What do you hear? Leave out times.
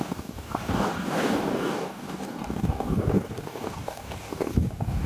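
Skis sliding and scraping over packed snow, with wind rushing over the microphone as the skier moves downhill.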